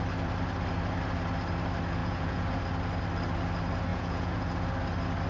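Truck crane's diesel engine running steadily, a low even rumble with a fine regular firing pulse. It cuts off abruptly at the very end.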